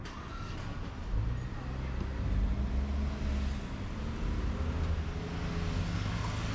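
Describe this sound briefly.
Road traffic.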